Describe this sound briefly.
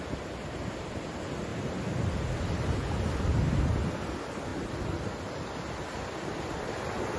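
Black Sea surf: small waves breaking and washing up the shore in a continuous rushing wash that swells and eases.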